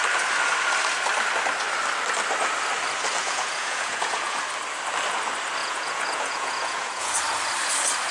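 Road traffic noise: buses and other vehicles driving past, a steady hiss with a faint steady tone and scattered small ticks. The sound changes character about six and a half seconds in.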